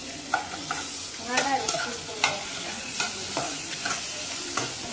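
A steel spoon stirring chicken pieces, onion, carrot and green chilli in a non-stick saucepan, with repeated scrapes and clicks against the pan over the steady sizzle of frying.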